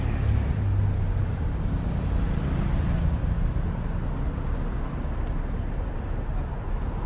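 Steady road traffic noise on a busy street: a continuous low rumble of passing cars and buses.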